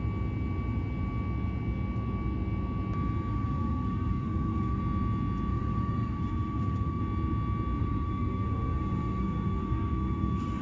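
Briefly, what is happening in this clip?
Inside the cabin of a Boeing 737 MAX 8 in its climb after takeoff: the CFM LEAP-1B jet engines give a steady, loud rumble and rush of air with a steady high whine over it.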